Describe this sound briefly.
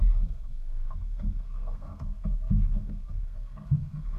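Fishing boat under way: a low, uneven rumble of motor and water that swells and dips, with a faint steady hum over it and scattered small knocks.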